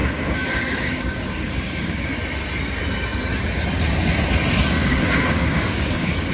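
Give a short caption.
CSX freight train cars rolling past: steady rumble and clatter of steel wheels on the rails, with thin wheel squeal coming and going.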